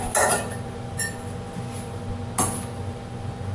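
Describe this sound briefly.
Kitchen work clatter: a few sharp clinks and knocks of utensils and dishes on a stainless-steel counter.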